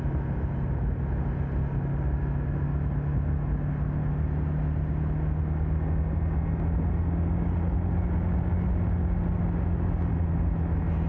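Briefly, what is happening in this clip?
Yamaha MX King 150's single-cylinder four-stroke engine running while the motorcycle is ridden along the road, heard from a phone mounted on the handlebars.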